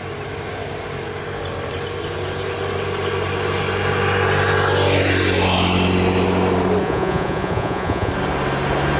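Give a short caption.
Road vehicles passing.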